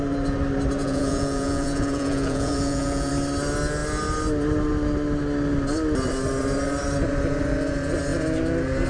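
Derbi Senda Xtreme 50cc two-stroke motorcycle engine held at high, steady revs while riding, its pitch dipping and wobbling briefly about five and a half seconds in, over wind rumble on the microphone.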